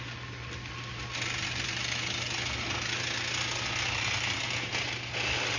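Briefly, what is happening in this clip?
HO scale model locomotive running on its track.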